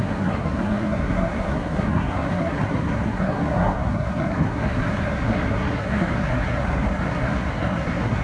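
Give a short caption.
Steady interior running noise inside the passenger cabin of an N700 series Shinkansen: a constant low rumble with an even rushing noise over it.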